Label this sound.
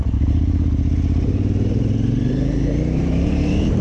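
motorcycle engine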